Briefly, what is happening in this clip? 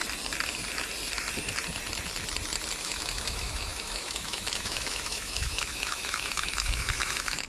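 Aerosol spray-paint can spraying onto a cinder-block wall.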